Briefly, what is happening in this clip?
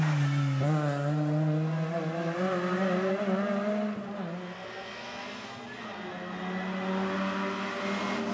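Renault Clio rally car revving hard as it accelerates past.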